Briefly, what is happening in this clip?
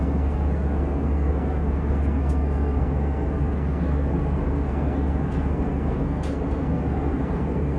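Steady cabin noise of an Airbus A320 in flight, heard from inside the cabin: an even engine and airflow roar, deepest and strongest in the low rumble, unchanging throughout.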